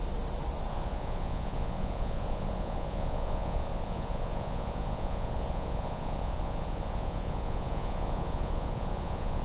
Dorridge, West Midlands, UK - Garden 20
3 minute recording of my back garden recorded on a Yamaha Pocketrak
Solihull, UK, 13 August